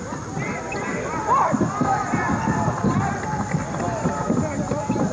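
Live court sound from a basketball game: a ball dribbled on a hardwood floor, with players' running footsteps and short sneaker squeaks, and voices from players and crowd in the arena.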